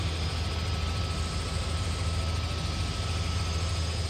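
Helicopter in steady flight heard from inside the cabin: a loud, even drone of engine and rotor under a wash of wind and airframe noise.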